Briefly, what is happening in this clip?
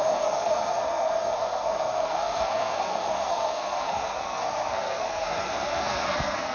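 Steady rush of water from a small waterfall and cascade pouring into a rock-walled pool.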